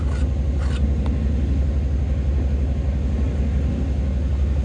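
Steady low hum of a running motor, with a few short scrapes of a steel trowel on wet mortar and concrete in the first second or so.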